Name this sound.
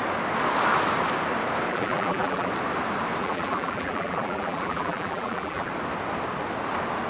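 wind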